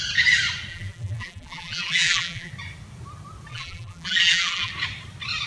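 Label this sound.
raccoon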